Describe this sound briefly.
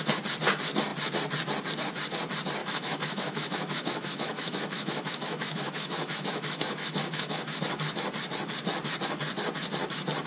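Brass scale plate being scoured with rapid back-and-forth strokes of an abrasive pad, a dry scratchy rubbing.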